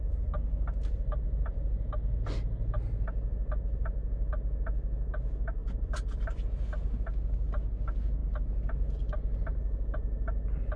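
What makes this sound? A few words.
truck indicator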